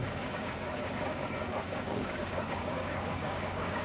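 Steady rushing of the Fraser River running high and fast near flood level, with a brief low thump near the start.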